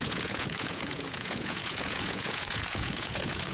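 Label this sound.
rain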